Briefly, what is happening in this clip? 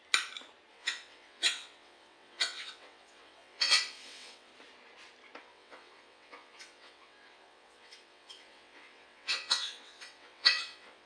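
Fork and spoon clinking and scraping against a plate and bowl during a meal: irregular sharp clicks, some in quick clusters, with short pauses between them.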